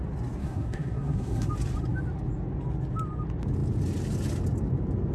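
Steady low road and tyre rumble inside the cabin of a Volkswagen Golf GTE driving at road speed.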